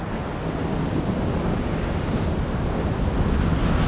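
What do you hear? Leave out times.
Ocean surf breaking and washing up a sandy beach, swelling and easing in two long surges, with wind buffeting the microphone.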